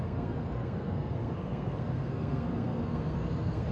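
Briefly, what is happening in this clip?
N700-series Shinkansen train pulling out of the platform and gathering speed as its cars pass: a steady running noise.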